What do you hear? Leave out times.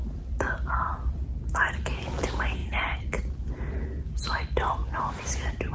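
A woman whispering close to the microphone in short, breathy phrases, over a low steady hum.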